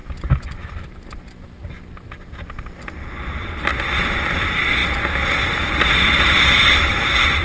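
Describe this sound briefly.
Skis hissing through deep powder snow on a downhill run, with wind rumbling on the microphone and scattered light knocks.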